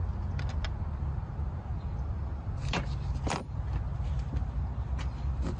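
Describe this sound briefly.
Metal hand tools clinking as they are handled in a car's engine bay: a few light clicks.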